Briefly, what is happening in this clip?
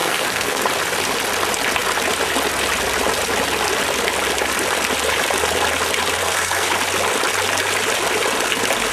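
Thin jets of water falling from the top of a stone fountain column and splashing steadily into the water of its basin.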